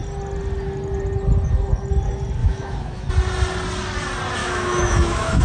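Twin electric motors and propellers of a radio-controlled FlightLine P-38 Lightning model whining in flight. It grows louder as the plane passes, and the pitch drops slightly about five seconds in, with wind buffeting the microphone.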